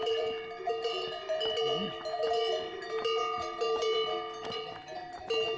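Bells hung on pack yaks clanking and ringing irregularly as the animals walk past, several bells of different pitch struck again and again with each step.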